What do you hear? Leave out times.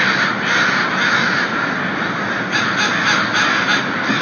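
A large flock of American crows flying over on their evening commute to roost, cawing continuously with many calls overlapping.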